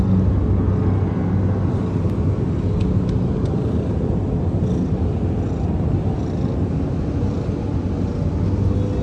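Domestic cat purring in a steady low rumble.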